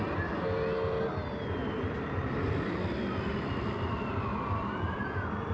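Busy exhibition-hall din with a faint siren-like tone slowly rising and falling over it, and a short horn-like note about half a second in.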